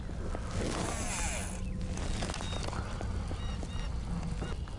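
Geese honking faintly a few times. A sharp click about two and a half seconds in is the loudest sound.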